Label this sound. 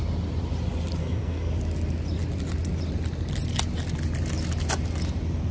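card pack wrapper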